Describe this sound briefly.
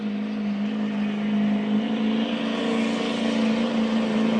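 Chevrolet Silverado diesel pickup engine running at high, steady revs under heavy load while pulling a sled on dirt, with a loud rushing exhaust.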